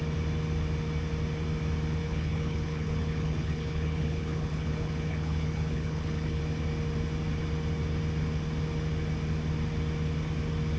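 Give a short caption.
1961 Piper Colt's four-cylinder Lycoming O-235 engine and propeller running steadily in flight, heard from inside the cabin as an even drone at constant pitch.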